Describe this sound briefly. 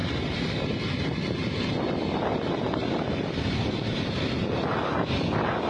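Wind buffeting the microphone of a phone held out from a moving motorbike, over the steady running of the small motorbike's engine and tyre noise.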